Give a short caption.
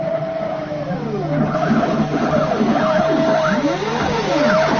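Stepper motors of a home-built wooden CNC router whining as the axes move.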